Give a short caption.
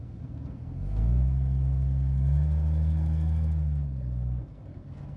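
1982 Ford F-150's 300 cubic inch (4.9 L) inline-six running under load while driving, heard from inside the cab through what is left of a largely rotted-off exhaust. A steady low drone.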